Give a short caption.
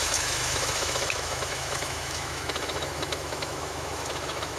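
Volkswagen Golf R engine idling with a steady low hum.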